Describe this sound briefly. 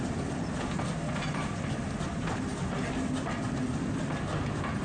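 A train running along the rails.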